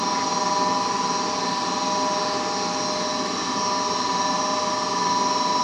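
Goodman gas furnace's motor running with a steady whine that holds several fixed tones and does not change.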